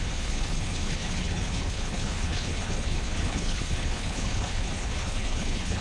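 Steady low rumble and hiss in a parked car's cabin, typical of the engine idling with the blower fan running.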